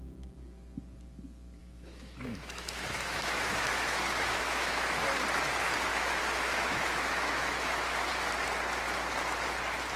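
A church congregation applauding. A brief hush is followed by clapping that starts about two seconds in, swells, and then holds steady.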